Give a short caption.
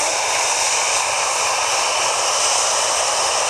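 Panavia Tornado GR4's twin RB199 turbofan engines running at taxi power as the jet rolls along the taxiway: a loud, steady jet rush and whine that does not change in pitch.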